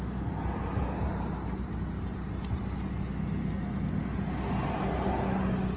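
Car engine idling, a steady low hum heard from inside the vehicle.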